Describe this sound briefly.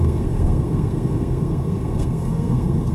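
Car driving slowly, its steady low engine and road rumble heard from inside the cabin.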